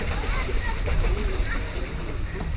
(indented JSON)
{
  "title": "Neckar in Tübingen - late summer activities on the Neckar river in Tübingen",
  "date": "2019-09-15 17:25:00",
  "description": "Spätsommeraktivitäten auf dem Neckar in Tübingen: Stocherkähne, Tretboote, Stehpaddler, Ruderboote. Kleine (aber laute) Leichtflugzeuge.\nLate summer activities on the Neckar river in Tübingen: Punting boats, pedal boats, paddlers, rowing boats. Small (but loud) light aircraft.",
  "latitude": "48.52",
  "longitude": "9.05",
  "altitude": "328",
  "timezone": "Europe/Berlin"
}